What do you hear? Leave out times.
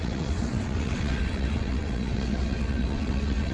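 Freight train cars rolling steadily past at a grade crossing: a loud, continuous rumble and clatter of steel wheels on the rails.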